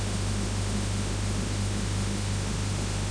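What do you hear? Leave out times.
Steady hiss with a low electrical mains hum underneath: the recording's background noise, with no other sound standing out.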